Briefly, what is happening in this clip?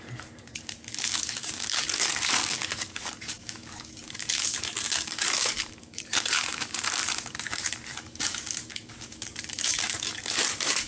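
Foil trading-card pack wrappers being torn open and crinkled by hand, with clear plastic card sleeves handled, in irregular bursts of crackling that come and go throughout.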